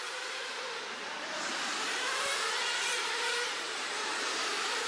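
Several nitro RC sprint cars' small glow-fuel engines running at high revs together around a dirt oval, a dense wavering whine that grows louder over the first couple of seconds.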